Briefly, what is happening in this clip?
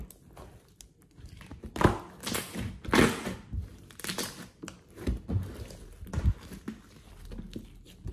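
Hands stretching, folding and squeezing a large mass of glossy slime, making irregular wet crackles and pops.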